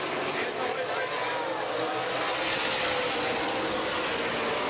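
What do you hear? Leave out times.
Pack of late-model stock cars racing around the oval, engines running at speed with their pitch wavering as they pass.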